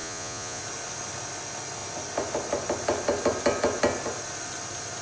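KitchenAid stand mixer running steadily on its lowest speed with the beater attachment. Midway, a quick, even run of about a dozen slapping knocks, about seven a second, as liquid is poured into the turning batter.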